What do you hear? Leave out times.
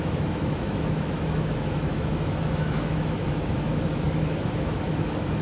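Alstom Metropolis C830C metro train standing at a platform with its doors open: a steady low hum from the stationary train, with a few faint clicks of station background.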